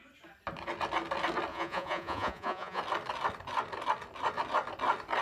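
A spoon scraping quickly and repeatedly against a clear dish while slime is stirred. After a short pause it starts about half a second in and keeps up a fast, rhythmic rasp.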